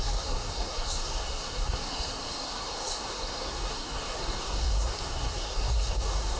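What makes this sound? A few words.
outdoor ambience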